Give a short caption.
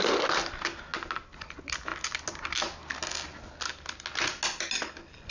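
Handling of parts on a tabletop.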